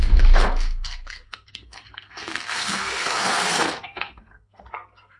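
Handling knocks on the phone microphone as it is moved, then a steady rustle of clear plastic wrapping and film pouches being pulled apart for about a second and a half, with a few small rustles and clicks after.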